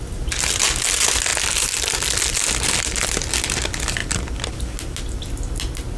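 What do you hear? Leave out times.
Close-miked ASMR eating sounds: chewing and mouth sounds with many scattered sharp clicks and crackles.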